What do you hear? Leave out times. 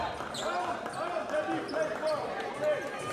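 A basketball bouncing on a wooden gym floor, with voices of players and spectators echoing in a sports hall.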